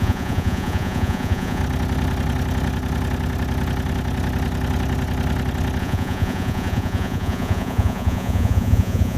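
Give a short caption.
Airman portable air compressor's diesel engine idling, a steady unbroken drone.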